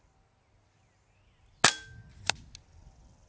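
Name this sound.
air rifle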